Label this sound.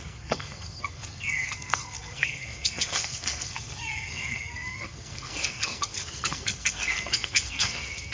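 animal call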